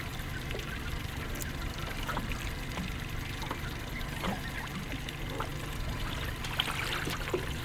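Water pouring and trickling off a wet rope as a crayfish pot is hauled up hand over hand from the water, with small scattered drips and splashes over a steady low rumble.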